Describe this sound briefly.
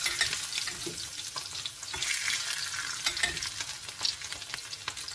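Oyster mushrooms sizzling in butter in a nonstick pan, a steady frying crackle.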